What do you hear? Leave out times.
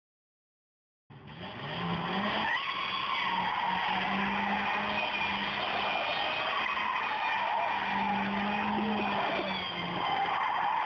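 Opel Ascona driven hard, its engine revving high and wavering up and down while the tyres spin and skid on wet asphalt.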